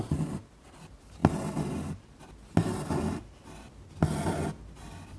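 Hand-embroidery stitching through fabric stretched taut in a wooden hoop: each stitch is a sharp tick as the needle pierces the cloth, then the rasp of thread being drawn through. Four stitches, about a second and a half apart.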